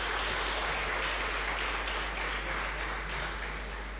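Audience applauding, a steady patter of many hands that dies away over the last second or so.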